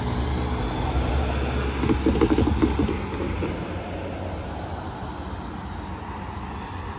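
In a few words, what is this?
train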